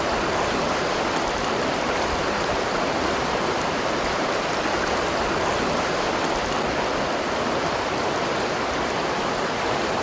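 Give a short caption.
River Jerte flowing over a stony bed: a steady, even rush of running water.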